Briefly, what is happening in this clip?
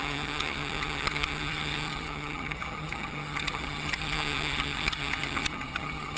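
Sea-Doo RXT-X 260 RS personal watercraft running at speed over choppy water, its supercharged Rotax three-cylinder engine holding a steady pitch that dips briefly several times as the throttle eases. Wind and spray noise run throughout, with frequent small knocks as the hull hits the chop.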